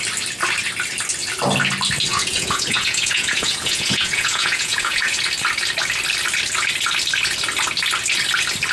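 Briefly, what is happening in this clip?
Water leaking from a pipe joint, spraying and dripping onto the wet ground below: a steady high hiss with a fine crackle of drops.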